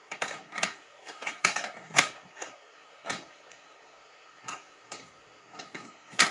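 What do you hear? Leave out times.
Irregular metallic clicks and taps from the knee-lifter lever parts and a spanner being handled and fitted under an industrial sewing machine's table.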